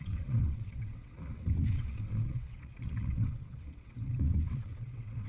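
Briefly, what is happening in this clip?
Open-water rowing boat under way with a steady stroke.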